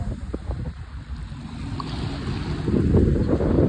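Wind buffeting a phone's microphone at the shoreline, a low gusty rumble that grows louder over the last second or so.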